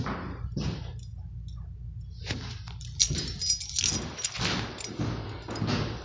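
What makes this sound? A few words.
footsteps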